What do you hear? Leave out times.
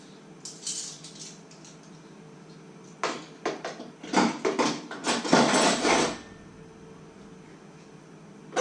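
Metal pots, pans and utensils clattering and knocking together in irregular bursts, the sound of someone rummaging among cookware, with short pauses between the clusters.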